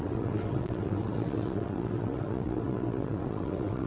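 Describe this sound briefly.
Steady low rumble with a faint droning hum, unchanging throughout.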